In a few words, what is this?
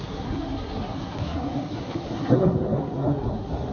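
thunder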